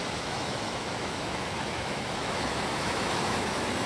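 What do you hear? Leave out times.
Ocean surf breaking on a beach, a steady, loud wash of noise.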